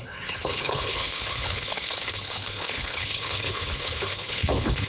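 Dried shrimp sizzling and crackling in hot oil in a steel pot after being tipped in, stirred with chopsticks. A louder knock comes about a second in and another near the end.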